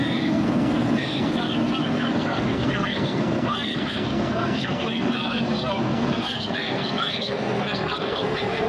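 NASCAR Camping World Truck Series race trucks' V8 engines running around a dirt oval, several at once, their pitch rising and falling over and over as they accelerate and pass.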